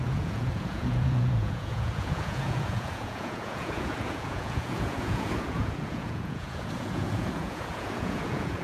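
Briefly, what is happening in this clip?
Waves washing in the shallows and wind buffeting the microphone, with jet ski engines running out on the water.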